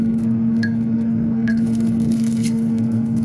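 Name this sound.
air fryer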